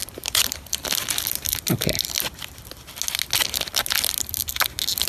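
Foil Pokémon booster pack crinkling and being torn open by hand: a run of short crackles and rips, with a brief pause a little past halfway.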